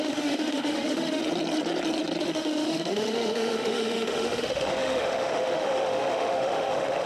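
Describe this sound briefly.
Radio-controlled model's motor running, its pitch rising and falling with the throttle, broken by abrupt cuts.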